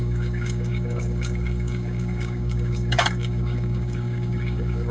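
A steady low hum runs throughout, with faint scattered ticks and one sharp click about three seconds in.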